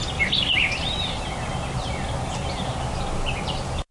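Several songbirds chirping and whistling in short calls, with a flurry of louder calls about half a second in, over a steady low background noise. The sound drops out briefly near the end.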